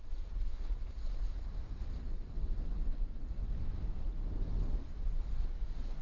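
Wind buffeting the microphone as a loud, uneven low rumble, over water rushing past the bow of a trawler under way.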